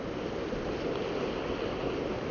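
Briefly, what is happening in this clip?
Small mountain creek rushing over rocks and little rapids, a steady rush of water that grows gradually louder.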